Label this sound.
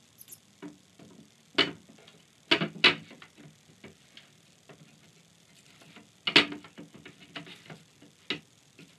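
clamps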